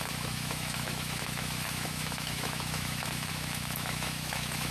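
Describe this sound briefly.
Light rain and dripping water outdoors: scattered drops ticking irregularly, over a steady low hum.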